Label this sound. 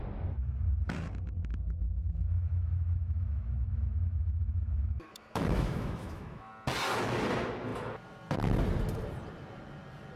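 naval gun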